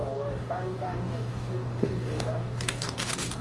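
Foil wrapper of a trading-card pack crinkling as it is handled, a dense run of crackles beginning about two and a half seconds in.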